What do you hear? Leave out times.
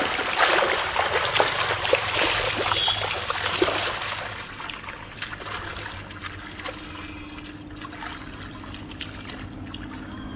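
Muddy water splashing and sloshing.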